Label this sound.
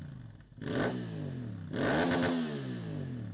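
motorcycle exhaust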